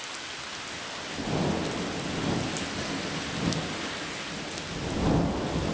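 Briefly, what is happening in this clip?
Heavy rain falling steadily, with raindrops ticking.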